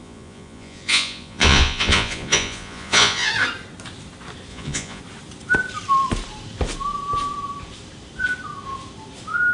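Clatter of a door latch and several sharp knocks about one and a half seconds in as a door is opened. Then a person whistles a few short notes that slide down and back up in pitch.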